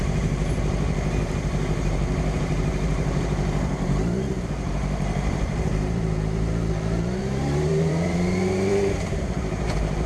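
Yamaha sport bike engine over steady wind and road noise. There is a short rise in engine note about four seconds in, then the pitch climbs steadily for about three seconds as the bike accelerates and cuts off sharply near the end.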